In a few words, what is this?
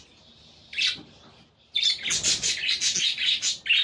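budgie chick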